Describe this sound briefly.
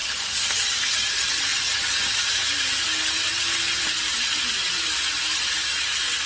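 Chicken breast pieces frying in hot oil in a wok, a steady sizzle as they brown.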